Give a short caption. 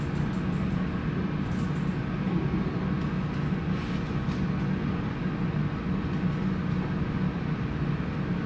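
Steady mechanical hum, like a ventilation or appliance running, with a few faint soft rustles as a cloth scarf is handled near the microphone.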